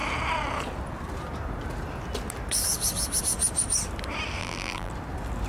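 A cat meowing twice, with a loud, rapid high-pitched trill of about eight pulses in between.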